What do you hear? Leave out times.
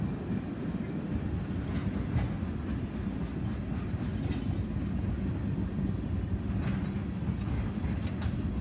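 CSX freight train of tank cars rolling steadily past on the track: a continuous rumble of steel wheels on rail with a clickety-clack rhythm.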